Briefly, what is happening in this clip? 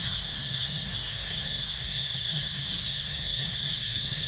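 Dense insect chorus from the forest.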